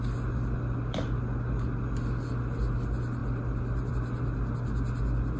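Seasoning shaken from a shaker bottle onto a raw fish fillet on a glass plate: a faint, steady scratchy rustle of falling grains with a few light ticks. One sharp click comes about half a second in, over a steady low hum.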